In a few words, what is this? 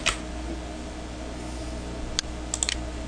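computer mouse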